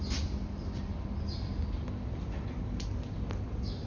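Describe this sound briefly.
Cats eating from a pile of food, with scattered sharp clicks and crunches as they chew.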